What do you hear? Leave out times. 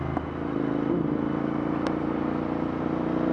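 Royal Enfield Interceptor 650's parallel-twin engine running through an aftermarket Red Rooster slip-on exhaust while riding. The engine note climbs in pitch as the bike accelerates and falls away as it slows, with a couple of short sharp breaks along the way.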